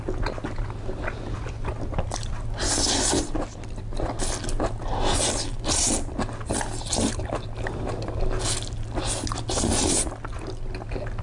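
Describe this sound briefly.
Close-miked eating sounds of a person eating pasta: continuous chewing and biting with many small wet mouth clicks.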